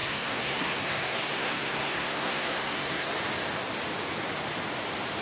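Heavy rain falling in a dense, steady hiss.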